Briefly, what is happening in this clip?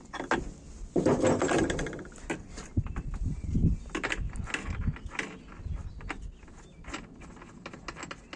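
Metal clinks, taps and scrapes as an angle grinder's disc is changed by hand.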